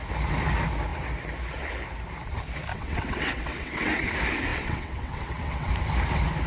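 Snowboard sliding over packed, groomed snow: a continuous scraping hiss that swells several times as the board turns and the edges bite, over a low rumble of wind on the microphone.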